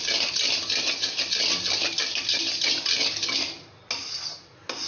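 Flat wooden spatula stirring sugar and water in a stainless steel kadai, a dense gritty scraping of the not-yet-dissolved sugar against the metal. It stops about three and a half seconds in, and two short scrapes follow.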